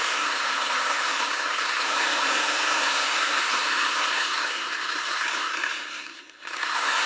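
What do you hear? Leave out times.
Ocean drum tilted slowly back and forth, its beads rolling across the drumhead in a soft, wave-like hiss.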